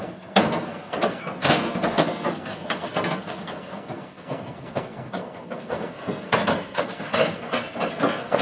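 Cattle clattering and banging inside a livestock stock trailer: a continuous run of irregular hoof and body knocks on the trailer floor and metal sides as the heifers load.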